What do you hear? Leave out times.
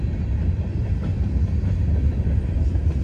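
Freight train of covered hopper cars rolling past: a steady rumble and clatter of steel wheels on the rails.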